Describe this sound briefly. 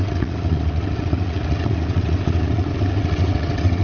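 Continental R975-C1 nine-cylinder radial engine from an M4 Sherman tank running on a test stand, on its first successful run after a new supercharger bearing and impeller. It runs steadily.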